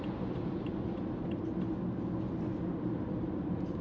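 Steady in-cabin road noise of a BMW E90 2.0 N47 diesel with automatic gearbox cruising at speed: tyre and road rumble with the engine running underneath.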